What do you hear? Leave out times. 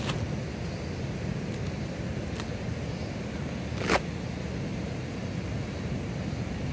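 Tent being pitched: a few sharp clicks from the poles and the fly's clips.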